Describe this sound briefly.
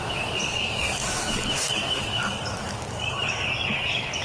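Spring hardwood woods ambience.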